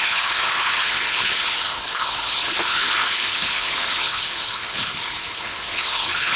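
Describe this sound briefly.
Chicken pieces frying in oil in a wok, a steady sizzle.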